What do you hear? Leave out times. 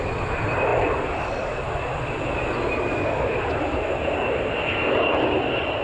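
F-35C Lightning II's single Pratt & Whitney F135 turbofan on approach: a steady high whine over a rumble.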